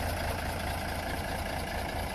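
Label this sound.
truck engine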